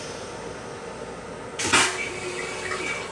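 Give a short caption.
Metro-North M7 railcar toilet flushing.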